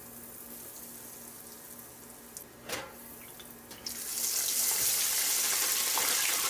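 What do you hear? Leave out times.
Breaded catfish fillets deep-frying in hot oil in an electric deep fryer: a loud, steady sizzle full of crackles and pops.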